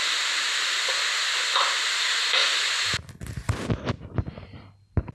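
Steady hiss from the soundtrack of a lab demonstration video, with two faint knocks, stopping abruptly about three seconds in. After it, a few light clicks.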